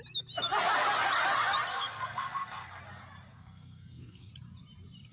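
A long slurping sip of milky coffee from a glass mug. It starts suddenly about half a second in and fades out over about a second and a half.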